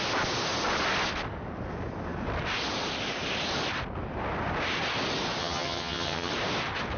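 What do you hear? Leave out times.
Loud wind buffeting a small camera's microphone during a ski run downhill, surging in gusts and easing briefly a few times.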